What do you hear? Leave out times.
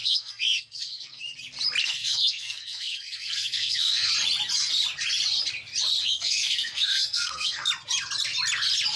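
A group of captive black-collared starlings calling without pause, a dense chatter of chirps and harsh squawks.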